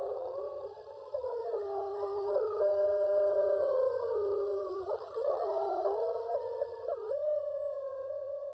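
A pack of wolves howling in chorus: several long, overlapping howls that rise and fall in pitch, fading away near the end.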